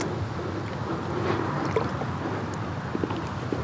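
Gentle water lapping and trickling against a kayak's side while a musky is held in the water alongside, with a few faint clicks.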